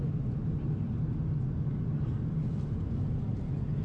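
Steady low drone of an airliner cabin in flight: engine and airflow noise.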